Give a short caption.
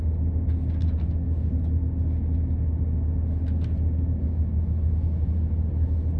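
Class 170 Turbostar diesel multiple unit heard from inside the carriage as it pulls away and runs: the underfloor diesel engine drones steadily under power, with a deep hum and the running noise of the train.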